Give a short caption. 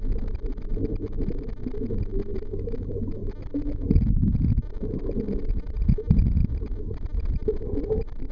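Muffled low rumble of water movement heard through an underwater camera housing.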